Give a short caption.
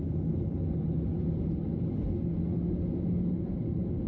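Boeing 737-800's CFM56 jet engines and rolling noise heard from inside the cabin: a steady low rumble that grows gradually louder as the jet lines up and accelerates on its takeoff roll.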